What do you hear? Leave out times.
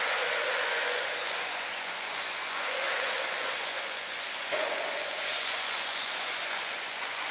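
Radio-controlled 1/8-scale electric off-road buggies (Tekno EB48) running on a dirt track.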